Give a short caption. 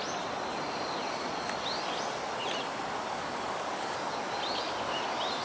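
Outdoor ambience: a steady background rush with frequent short, high bird calls scattered throughout.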